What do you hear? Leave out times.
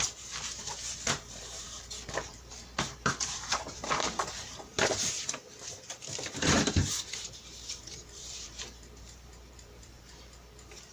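Paper sheets rustling and being shuffled by hand, in irregular spells with a few sharper knocks.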